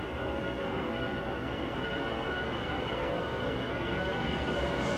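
Airbus A340's four jet engines at high thrust on the takeoff roll: a steady roar with a high whine, growing a little louder near the end.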